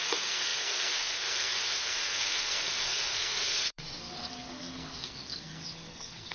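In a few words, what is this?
frying food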